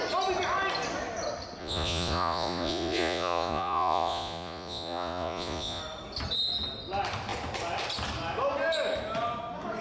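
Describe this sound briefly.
A basketball game in a gymnasium: a ball bouncing on the hardwood court amid players' and spectators' shouting voices.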